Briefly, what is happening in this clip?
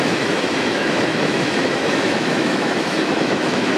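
Freight train cars (covered hoppers and tank cars) rolling past at close range: a steady rumble of wheels on rail with clicking over the joints.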